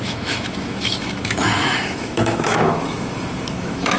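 A metal kebab skewer scraping as grilled pork cubes are pushed off it onto a metal tray, with a few sharp metallic clicks and clinks about two and a half seconds in and again near the end.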